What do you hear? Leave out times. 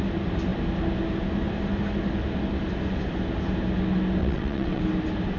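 Steady hum inside a Stadler Class 755 FLIRT bi-mode train standing at a station, its diesel power pack idling: a low rumble with two held tones over it.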